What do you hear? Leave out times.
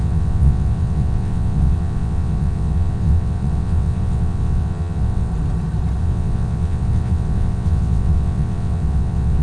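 Cummins ISX12 inline-six diesel of an MCI D4500CT coach running steadily at a constant pitch, with no revving or braking.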